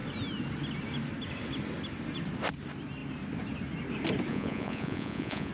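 Golf club striking a ball: one sharp crack about three seconds in, followed by two softer knocks.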